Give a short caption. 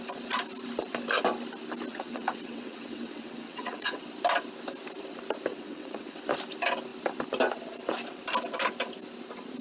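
Irregular metallic clinks and knocks of cast-iron wood-stove parts (a door, a firebox grate and the round cooktop lids) being fitted back in place.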